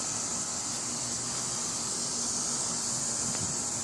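Steady, even outdoor drone of insects, a high continuous buzz, over a faint low hum.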